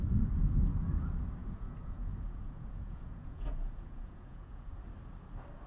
Passu, Räpina, Estonia - impending storm
rolling thunder of an impending storm moving over the farmland outside of the town of räpina, recorded from our balcony at dusk.